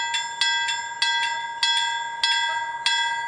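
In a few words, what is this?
crossing bell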